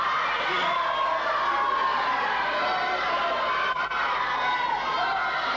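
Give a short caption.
Crowd shouting and cheering, many voices overlapping.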